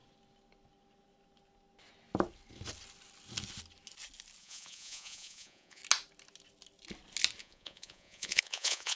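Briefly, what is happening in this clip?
Workbench handling sounds: a glass jar and its plastic lid clinking as it is opened, scattered knocks as the blocks are set down.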